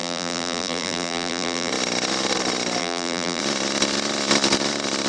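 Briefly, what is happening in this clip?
Glow-plug RC airplane engine running on petrol instead of glow fuel, holding a steady note on the ground with its propeller spinning.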